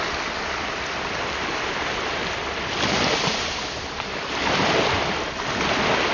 漁福村, Hsiao Liouciou Island - Small beach
At the beach, Sound of the waves
Zoom H2n MS+XY
Pingtung County, Taiwan, 1 November, ~16:00